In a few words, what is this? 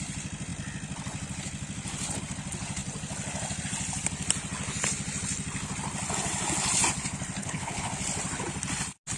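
engine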